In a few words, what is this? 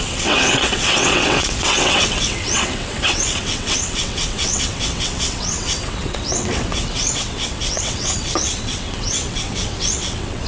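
bird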